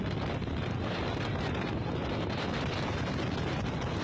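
Storm wind buffeting the microphone in a heavy rainstorm: a loud, steady rush of wind noise.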